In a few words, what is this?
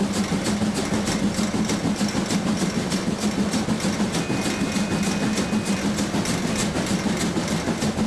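steam locomotive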